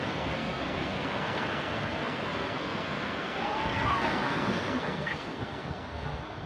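Small ocean waves breaking and white water rushing through shallow surf close around the microphone, swelling louder about three and a half seconds in, then easing off.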